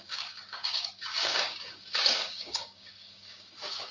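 Bubble wrap and plastic packing crinkling and tearing as a taped bundle is pulled open by hand: about six irregular rustling bursts with short pauses between them.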